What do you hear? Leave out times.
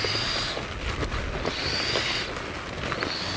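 Sea to Summit Ether Light XT sleeping pad being inflated with a nylon pump sack: crinkling fabric and small clicks.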